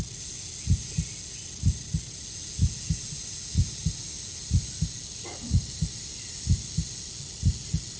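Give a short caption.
A recorded heartbeat: a steady, even run of low thumps that carries on throughout.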